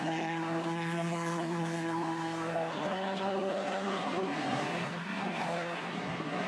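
Several four-cylinder race cars running at speed together, their engines making overlapping steady drones that shift in pitch now and then as they go through the turns.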